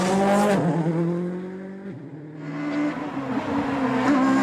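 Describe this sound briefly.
Ford Focus WRC's turbocharged four-cylinder engine pulling hard out of a hairpin.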